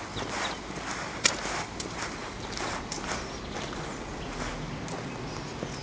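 Footsteps walking at a steady pace on cobblestones, with one sharp click, the loudest sound, about a second in.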